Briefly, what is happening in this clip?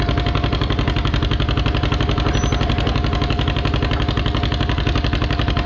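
Farm tractor engine idling steadily at close range, an even low running sound with no revving.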